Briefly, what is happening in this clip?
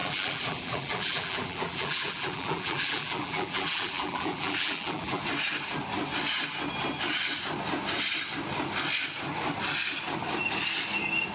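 Small steam tank locomotive working hard as it passes with its train of old coaches: fast, even exhaust chuffs over steam hiss and the rumble of wheels on rails.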